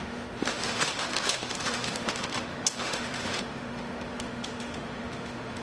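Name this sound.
metal strip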